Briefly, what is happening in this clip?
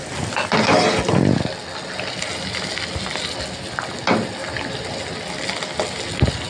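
A metal ladle stirring boiling kahwa in an aluminium saucepan, scraping and clinking against the pan in irregular bursts over the bubbling of the liquid.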